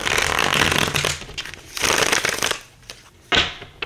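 Riffle shuffle of a tarot deck: two quick runs of fast card-edge flutter, followed by one sharp tap a little over three seconds in.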